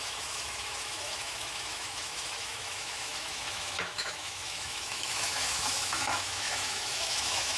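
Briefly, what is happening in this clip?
Crab pieces sizzling in hot oil in a pan on a gas stove while a steel spoon stirs them.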